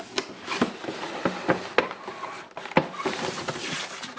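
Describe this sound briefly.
Cardboard box flap opened and a clear plastic blister tray of action figures handled and lifted out: a run of crinkles, clicks and taps.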